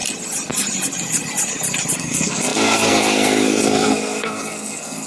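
Aerosol spray paint can hissing as paint is sprayed onto a small metal dome for about four seconds, then stopping. A low humming sound swells beneath the hiss near the end of the spray, and a few light clicks follow.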